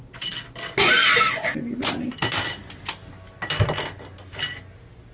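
A cat batting a small plastic razor cover around the floor of an empty bathtub: a run of scrapes and clicks of claws and plastic on the tub, the loudest about a second in.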